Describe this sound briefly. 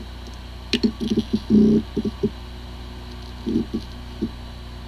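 Hard disk drive with corrupted firmware, running.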